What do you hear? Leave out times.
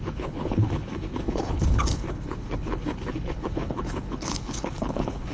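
Guinea pigs gnawing kernels off a corn cob.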